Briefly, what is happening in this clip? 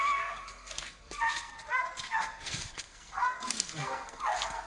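A pack of deer hounds baying on a running deer, several voices overlapping in long held bawls.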